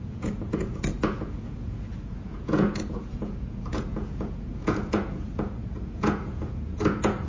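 Scissors snipping through T-shirt fabric: about ten short, crisp cuts at an uneven pace, the loudest about two and a half seconds in.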